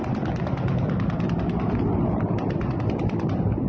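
Low-flying Mi-8 helicopters with a steady rumble, overlaid by a fast, even train of sharp cracks, several a second, that stops about three and a half seconds in.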